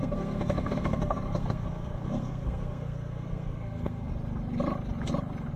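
Motorcycle engine running steadily while under way, with a few light clicks or rattles in the second half.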